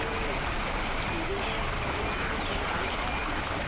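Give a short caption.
Insects in the grass and fields.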